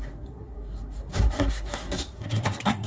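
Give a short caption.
Knife chopping vegetables on a cutting board.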